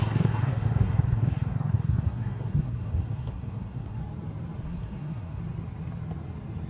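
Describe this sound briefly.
Steady low rumble of passing motor vehicles with faint voices.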